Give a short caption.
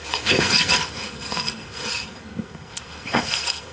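A hand tool scraping and cutting at a woodblock during woodcut engraving, with scratchy strokes and a few sharp clicks.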